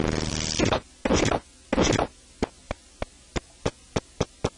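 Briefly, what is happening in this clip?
A spoken phrase, "tecnologia digital", played back through Sound Forge's Gapper/Snipper effect.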